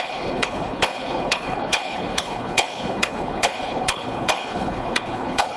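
Steady hammer blows on metal, about two a second, in an even rhythm that stops shortly before the end: knocking the cut rivet out of a Ford Model A transmission's clutch fork shaft.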